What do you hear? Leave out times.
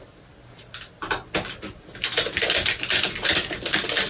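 Rapid small metallic clicks and ticks from a hand screwdriver with a Torx T9 bit working the small screws at the top of a Ninebot Max's handlebar stem.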